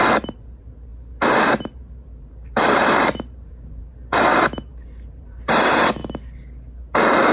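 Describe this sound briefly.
Sony WM-FX675 Walkman radio played through a small speaker while its tuner steps from frequency to frequency.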